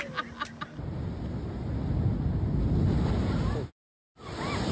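Surf breaking and rushing up a beach, with wind buffeting the microphone. A quick run of short sharp sounds comes in the first second, and the surf noise cuts out abruptly near the end before another stretch of surf begins.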